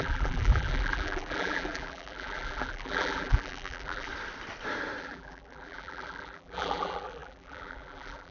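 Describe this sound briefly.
A mountain biker breathing hard in a steady rhythm of loud breaths.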